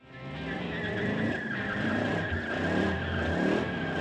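1971 Dodge Charger R/T's 426 Hemi V8 revving hard through a burnout, with the rear tyres spinning. A steady high tyre squeal sets in about a second in, over the wavering engine note.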